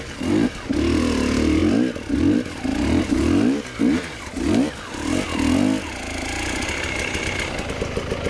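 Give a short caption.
KTM 300 EXC TPI two-stroke enduro motorcycle engine revving up and down repeatedly as the throttle is worked.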